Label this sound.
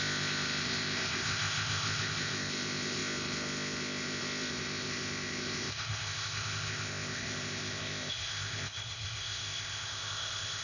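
model engine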